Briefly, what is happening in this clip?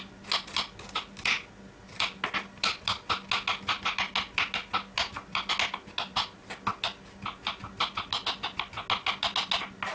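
Chef's knife chopping and mincing garlic cloves on a wooden cutting board.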